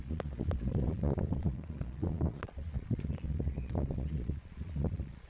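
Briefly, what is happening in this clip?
Wind buffeting the microphone in uneven low gusts while riding a bicycle, with scattered sharp clicks and rattles from the bike.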